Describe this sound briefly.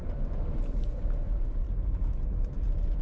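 Tata Curvv's 1.5-litre four-cylinder turbo-diesel and road noise heard as a steady low rumble inside the cabin as the car drives off.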